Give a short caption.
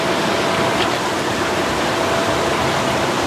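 Steady rush of running water.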